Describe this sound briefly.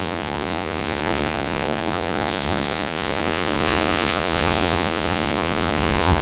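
Mediterranean sea waves washing on the beach.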